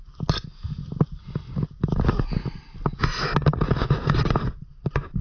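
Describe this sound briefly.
Wind rumbling on a handheld camera's microphone, with many short crackles of handling and brush rustle as the camera is carried along a path through dry grass.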